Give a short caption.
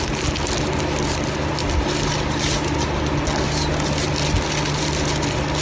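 Light rustling and crinkling of a green tissue-paper honeycomb decoration being fanned open and folded shut in the hands, as small irregular clicks over a steady low hum.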